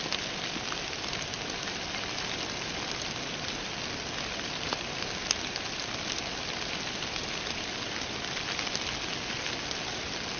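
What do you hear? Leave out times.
Steady rain pattering on window glass together with a crackling wood fire, with occasional sharp pops standing out several times.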